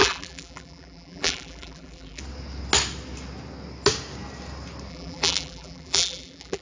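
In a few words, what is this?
chopping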